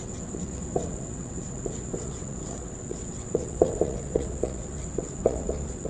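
Marker pen writing on a whiteboard: short squeaks and taps of the felt tip, scattered at first and coming faster from about three and a half seconds in, over a steady background hum.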